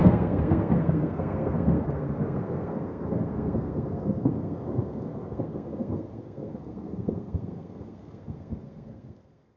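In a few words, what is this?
thunder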